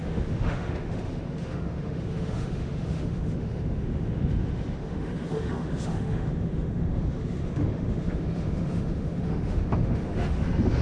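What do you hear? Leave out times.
Wind buffeting the microphone on an open boat, a steady low rumble.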